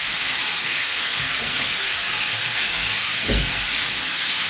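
Frying pan of cherry tomatoes and herbs sizzling steadily on the stove, with one soft knock about three and a half seconds in.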